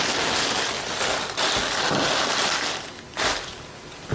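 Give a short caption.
Plastic sheeting rustling and crinkling in three bouts.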